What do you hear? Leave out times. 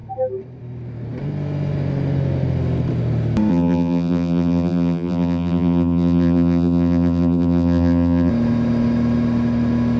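Yamaha Tracer 9's 890 cc CP3 inline-three engine pulling hard, its pitch climbing again and again as it shifts up through the gears.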